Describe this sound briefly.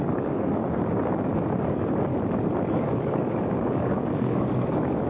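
Steady wind rush on the microphone over the running engine of a Suzuki Smash 115 motorcycle ridden at an even speed.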